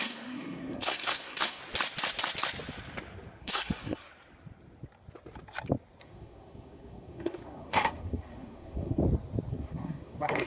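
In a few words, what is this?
rifle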